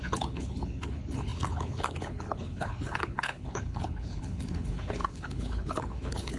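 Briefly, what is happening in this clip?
Chocolate Labrador retriever eating raw food from a tray.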